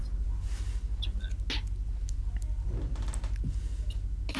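Trading cards being handled and set down on a play surface during a damage check. There are soft rustles and a light click, then one sharp snap of a card near the end, over a low steady hum.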